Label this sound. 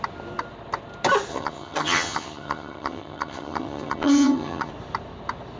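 backup alarm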